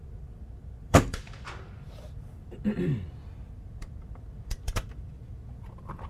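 A Walther LGU .22 spring-piston air rifle fires once about half a second in, a sharp crack that rings briefly. Then comes the cocking of its underlever: a falling groan as the spring is compressed, followed by three sharp metallic clicks.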